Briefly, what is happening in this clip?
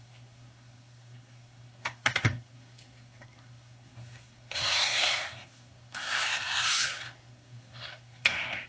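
Hard plastic model-kit parts clicking and being set down on a desk.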